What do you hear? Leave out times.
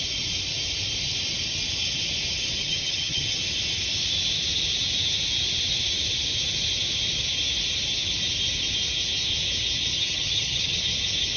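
A dense chorus of forest insects.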